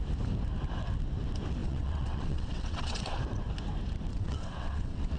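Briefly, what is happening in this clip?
Wind buffeting a helmet-mounted camera's microphone as a mountain bike descends a loose dirt trail at speed, a steady loud rumble with occasional knocks and rattles from the bike over rough ground.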